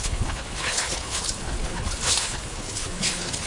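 A German Shepherd sniffing along a vehicle's side, a faint, irregular run of short, quick breaths through the nose.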